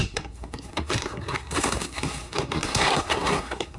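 Plastic cat food bags crinkling and rustling as a hand rummages through them, a dense run of crisp crackles and clicks.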